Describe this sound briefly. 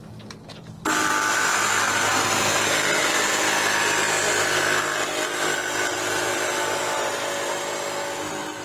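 Corded jigsaw cutting a sheet of quarter-inch plywood underlayment.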